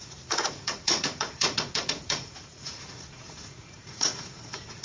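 Light plastic clicks and taps in a quick, uneven run, then one more a little after four seconds in: a plastic fashion doll being handled and walked around a toy dollhouse.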